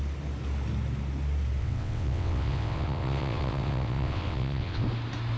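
60 hp outboard motor running as the boat gets under way, its steady low hum stepping up to a higher note about halfway through as the throttle opens. Wind on the microphone and water rushing past the hull run under it.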